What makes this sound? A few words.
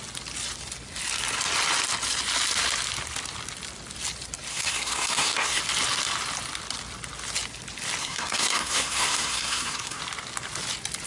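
slime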